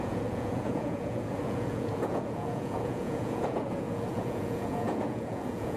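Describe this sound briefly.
Meitetsu 1200 series electric train running between stations, heard on board.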